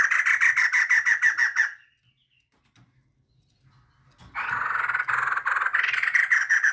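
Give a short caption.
Female white-crested laughingthrush calling.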